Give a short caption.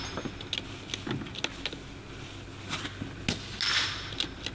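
Suppressed .22 LR bolt-action rifle, a Savage MKII FV-SR with a Tac 65 suppressor, fired slowly.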